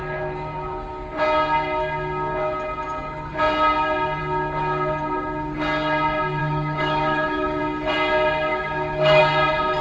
Aarau, Kirchplatz, Fountain, Bells, Schweiz - walk around the well
Walk around the well, the bells are tolling, noon at Kirchplatz, people are starting to have lunch.
30 June 2016, 11:54